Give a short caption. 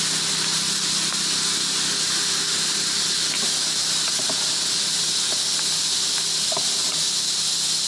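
Steady outdoor background hiss with a few faint, brief knocks or rustles.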